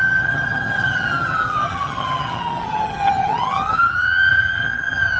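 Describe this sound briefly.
A siren wailing.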